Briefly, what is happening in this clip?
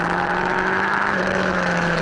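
A vehicle's engine running at a steady cruise, heard from onboard over wind and road noise.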